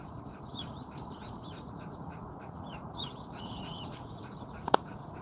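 A Jindo dog panting quickly and regularly, about five breaths a second, with birds calling faintly, including one call near the middle. A single sharp click comes about four and a half seconds in.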